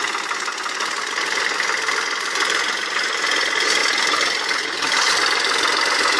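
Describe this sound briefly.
New Holland 3600-2 tractor's diesel engine running as the tractor drives over heaped paddy straw to thresh the rice grain.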